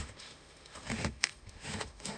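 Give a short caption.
Handling noise.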